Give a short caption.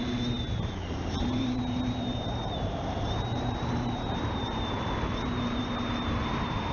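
Multirotor drone's electric motors and propellers running in flight, heard from a camera carried aloft.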